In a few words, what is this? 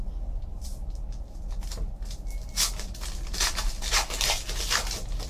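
foil wrapper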